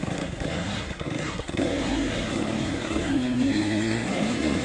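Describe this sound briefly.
Off-road motorcycle engine running under load while riding a dirt trail, its revs rising and falling repeatedly.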